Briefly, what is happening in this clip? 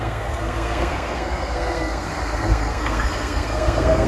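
Heavy diesel earthmoving machinery running with a steady low rumble.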